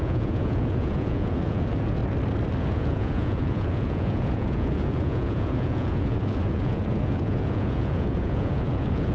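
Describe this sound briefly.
Aeroprakt A22 light aircraft in steady cruise: its engine and propeller drone evenly, mixed with rushing airflow over an outside-mounted camera.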